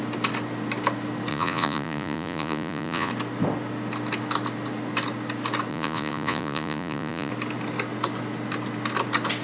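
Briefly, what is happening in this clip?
Typing on a computer keyboard: quick, irregular key clicks in short runs with brief pauses, over a steady low hum.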